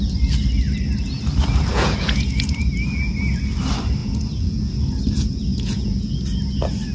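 Outdoor ambience: a steady high insect drone, with a short run of twittering bird chirps about two to three seconds in, over a low rumble and a few faint clicks.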